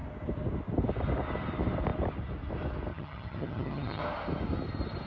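Turbofan engines of an SAS Airbus A320neo on final approach: a steady jet rumble with a faint high whine, growing a little stronger near the end, over gusts of wind on the microphone.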